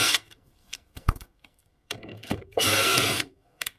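Cordless DeWalt drill-driver spinning a battery terminal bolt in two short bursts of about half a second each, one right at the start and one about three seconds in. A few light clicks of tool handling come between them.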